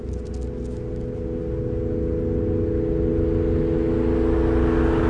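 Garage door opener running with a steady motor hum that grows louder, then stopping abruptly with a clunk near the end.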